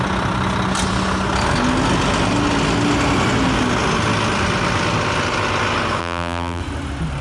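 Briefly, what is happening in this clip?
Automated side-loader garbage truck's diesel engine running at idle.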